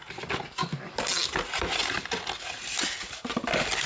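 Handling noise of household items being moved about: rustling of folded cloth and packaging with irregular light knocks and clicks, the sharpest about three seconds in and near the end.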